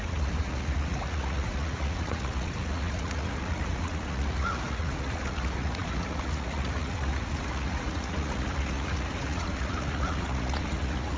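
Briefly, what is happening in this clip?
Heavy rain falling and storm runoff running over the ground, a steady wash of water noise.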